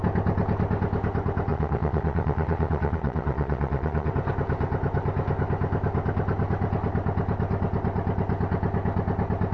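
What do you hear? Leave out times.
Fishing boat's engine running steadily under way, with a fast, even throb.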